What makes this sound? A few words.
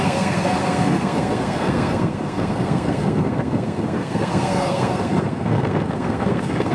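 train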